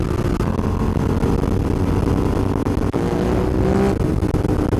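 Motorcycle engine running steadily at highway speed, with rushing wind over the onboard camera microphone.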